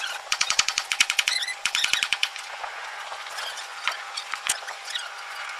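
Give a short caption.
Hammer blows on a wooden beam frame.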